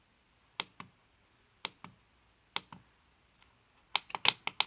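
Keypad buttons on an RF Explorer handheld spectrum analyser clicking as its frequency keys are pressed to step through the spectrum. Single presses come about a second apart, then a quick run of about ten presses near the end.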